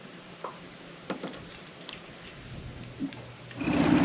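A few faint, scattered clicks and ticks over a quiet background, then near the end the loud, steady hum of a small boat's outboard motor running comes in.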